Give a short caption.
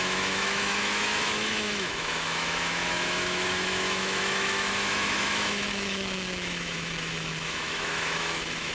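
KTM X-Bow R's turbocharged four-cylinder engine pulling hard on track at a fairly steady pitch, with a few brief dips in pitch and quick rises where the driver changes gear or lifts. Heavy wind rush runs under it, the open cockpit leaving the car exposed to the airflow.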